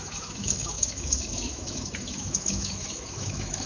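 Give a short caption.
Water running steadily, like a tap or hose, with a low hum underneath and small wet clicks as fish fillets are handled.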